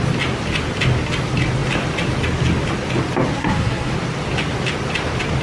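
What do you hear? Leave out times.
Hair being hand-plucked from a West Highland White Terrier's coat.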